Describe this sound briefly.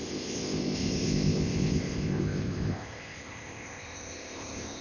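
Lockheed C-5M Super Galaxy's turbofan engines running as the aircraft taxies: a steady, loud engine noise with a low hum under a high hiss.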